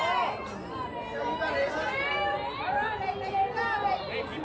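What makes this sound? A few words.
softball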